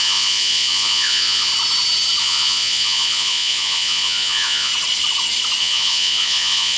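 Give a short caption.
Forest insect chorus: a steady, shrill, high buzzing that continues without a break, with many short chirping calls scattered underneath it.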